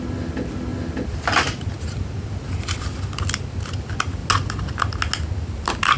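Hard plastic toy container being handled and opened: a string of sharp plastic clicks and snaps, quickening about three and a half seconds in, with the loudest ones about five and a half seconds in.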